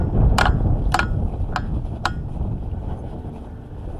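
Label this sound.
trekking pole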